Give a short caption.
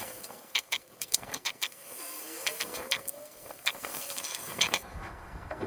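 Clicks and clanks from a 1976 Yamaha V50P moped as it is pedalled over to start it after six months unused.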